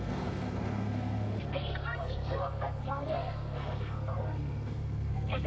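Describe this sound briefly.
A steady low engine drone with people's voices over it. The drone changes pitch suddenly a few times.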